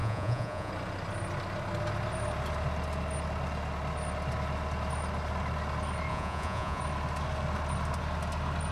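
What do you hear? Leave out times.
Farm tractor diesel engine running steadily.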